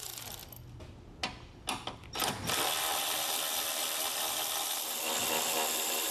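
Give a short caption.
Cordless electric ratchet with a socket, backing out 10 mm bolts.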